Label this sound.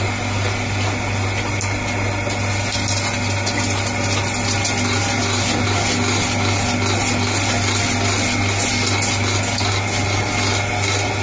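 potter's wheel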